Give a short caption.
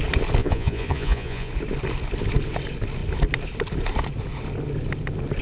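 Mountain bike riding fast down a gravel forest trail: a steady low rumble of tyres and wind on the microphone, with frequent sharp clicks and knocks as the bike rattles over bumps.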